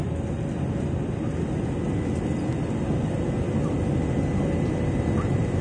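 Steady cabin noise of an Airbus A320-family airliner in flight: its jet engines and the airflow heard from inside the cabin as a low, even rumble with a faint steady hum over it. It grows slightly louder over the few seconds.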